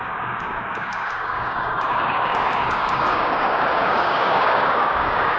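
Road traffic noise from the street, a steady hiss that slowly grows louder, with a low hum through the first half and a few faint ticks.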